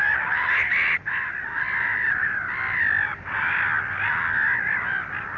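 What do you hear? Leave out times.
Swans calling on open water.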